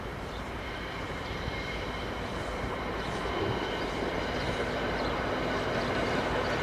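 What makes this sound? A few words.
train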